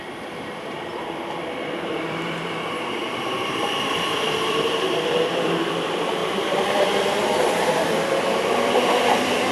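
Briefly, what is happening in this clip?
Class 345 Aventra electric train pulling away from the platform, its traction motors giving a whine that rises in pitch as it accelerates, over the rumble of wheels on rail.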